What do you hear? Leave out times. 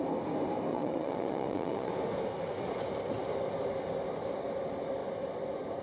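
Train running along the track.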